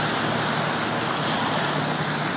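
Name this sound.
waves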